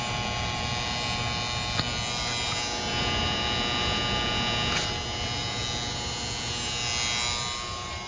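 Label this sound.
HVAC unit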